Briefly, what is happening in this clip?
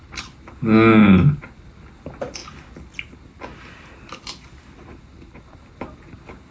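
A person eating kimchi fried rice with a plastic spoon from a paper cup: scattered small clicks and mouth noises of spoon and chewing.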